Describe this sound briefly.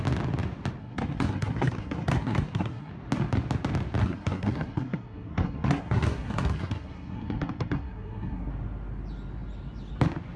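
Fireworks display.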